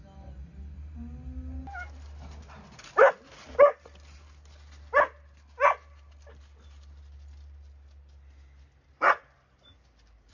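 A dog barking: two sharp barks a little over half a second apart, another pair about a second later, then a single bark near the end.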